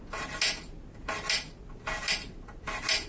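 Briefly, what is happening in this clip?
Small knife slicing thin pieces off a raw apple held in the hand.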